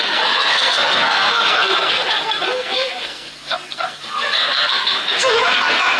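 Audience laughter, typical of a sitcom laugh track. It fades about three and a half seconds in, then swells again.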